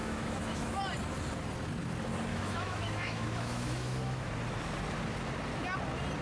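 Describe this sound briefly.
Steady traffic noise from a busy multi-lane highway.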